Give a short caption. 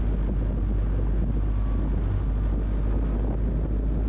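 Wind noise buffeting the microphone of a car-mounted GoPro Hero 5 while the car drives, a loud steady rumble with road noise beneath.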